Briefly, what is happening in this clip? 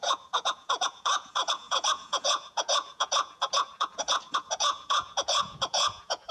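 Caged chukar partridge calling.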